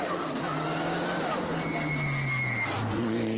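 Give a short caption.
Rally cars at full race pace, among them a BMW E30 3 Series sliding through a hairpin: engines revving hard and dropping back again and again with each gear change and corner. Tyres squeal through the bends.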